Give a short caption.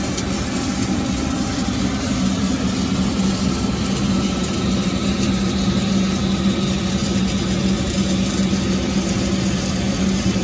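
A steady mechanical drone like an engine idling, with a low hum held at one pitch, unchanging throughout.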